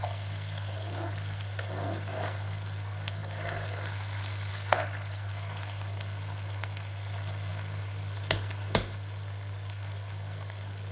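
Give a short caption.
Diced lamb liver and chopped onion sizzling steadily in oil in a frying pan, over a constant low hum.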